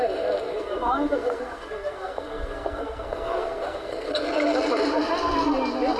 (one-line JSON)
{"title": "Sendung Radio FSK/Aporee in der Großen Bergstraße. Teil 3 - 1.11.2009", "date": "2009-11-01 21:00:00", "latitude": "53.55", "longitude": "9.94", "altitude": "34", "timezone": "Europe/Berlin"}